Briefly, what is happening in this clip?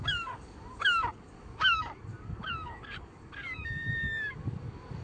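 Herring gulls calling.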